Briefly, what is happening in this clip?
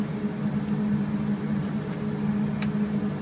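Steady low hum of a small room's equipment and ventilation, with a few faint clicks.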